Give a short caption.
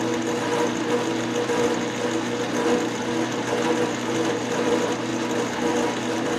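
Craftsman Atlas metal lathe running steadily, its motor and drive giving a constant whir, while a turning tool takes a light cut on the spinning workpiece to true up a wobble in a bent part.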